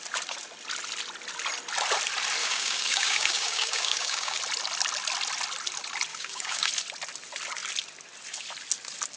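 Water streaming and dripping off a wet cast net as it is hauled out of a pond, with some splashing; it tails off over the last couple of seconds.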